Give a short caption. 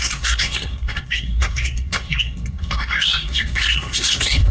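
A flock of budgerigars chirping and chattering.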